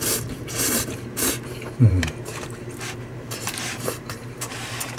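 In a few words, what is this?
chopsticks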